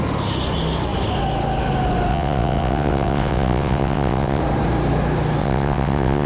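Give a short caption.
Go-kart engine heard onboard, running hard around a track.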